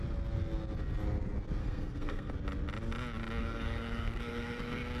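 Yamaha RX-King's two-stroke single-cylinder engine running hard at high revs on the move, its pitch easing slightly, dipping briefly about three seconds in, then slowly climbing again. Wind rushes over the microphone.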